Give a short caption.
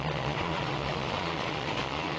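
Twin jet engines of an Airbus A319 running at taxi idle as it rolls in toward the gate: a steady rush with a high whine.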